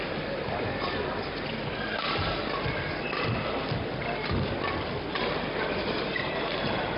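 Badminton rackets striking a shuttlecock in a doubles rally: a handful of sharp clicks about a second apart over a low steady hiss.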